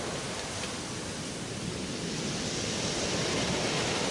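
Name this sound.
ocean waves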